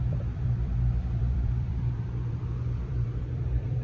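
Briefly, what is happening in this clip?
A vehicle engine idling: a steady, even low hum that holds unchanged throughout.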